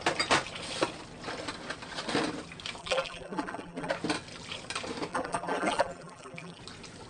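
Kitchen tap running into a stainless steel sink while crockery is rinsed under it by hand, with frequent knocks and splashes as the dishes are handled. The knocking stops about five and a half seconds in, leaving the water running steadily.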